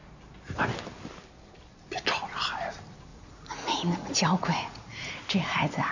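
Hushed whispering voices in short phrases with pauses, starting about a second in.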